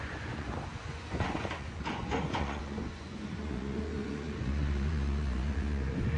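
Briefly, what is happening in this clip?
XCMG XE215C excavator's diesel engine running steadily under hydraulic load as the boom and bucket dig, with several clanks and knocks from the bucket and linkage.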